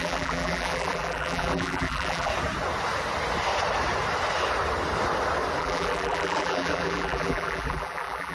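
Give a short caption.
Amtrak Palmetto passenger train rushing past at speed.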